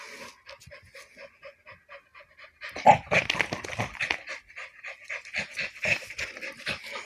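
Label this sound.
dog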